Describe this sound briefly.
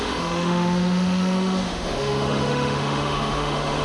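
MGB race car's 1.8-litre B-series four-cylinder engine working hard at racing revs, heard from inside the car.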